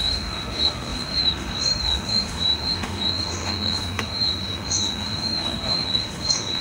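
Insect chirping steadily: a high-pitched pulse repeating about three times a second, with a few brief higher chirps now and then.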